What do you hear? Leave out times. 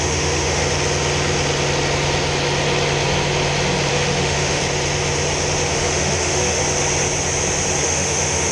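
Hawker Sea Fury T20's radial piston engine and propeller running steadily in flight, heard from inside the cockpit, with a steady high hiss over the engine note.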